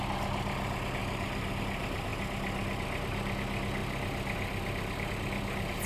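Kubota compact tractor's diesel engine running steadily at a constant speed while working its front loader, with a few brief high-pitched squeaks near the end.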